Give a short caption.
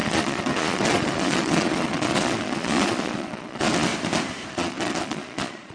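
Fireworks display.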